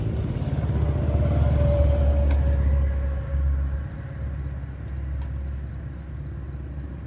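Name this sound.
motorcycle engine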